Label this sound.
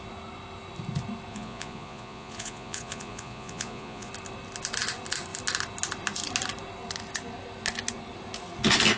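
phone repair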